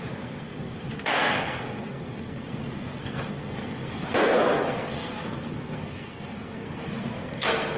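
Three sharp pops of a baseball smacking into leather gloves, each with a short echo off the indoor hall; the loudest, about halfway, is a pitch hitting the catcher's mitt.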